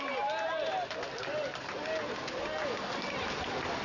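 Several voices shouting at once, no clear words, loudest in the first second and dying down after about three seconds, over the splashing of swimmers.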